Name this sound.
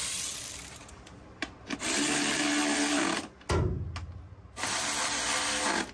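power ratchet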